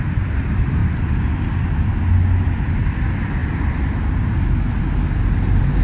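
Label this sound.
road traffic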